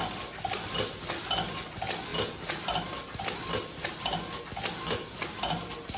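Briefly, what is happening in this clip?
Automatic two-station paper tray forming machine running at production speed.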